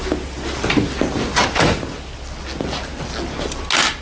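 A few short knocks and thumps, then one sharp bang near the end, the loudest sound here.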